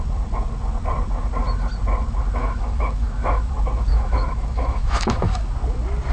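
A dog panting in quick, even breaths, heard close up through a camera mounted on its own head. There is a sharp knock about four and a half seconds in.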